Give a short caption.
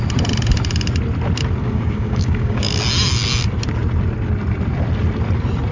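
Boat motor running steadily under wind noise on the microphone.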